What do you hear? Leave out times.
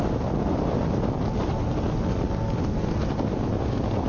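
Steady rush of wind on the microphone over the engine and hull noise of an outboard-powered race boat running flat out at about 95 mph.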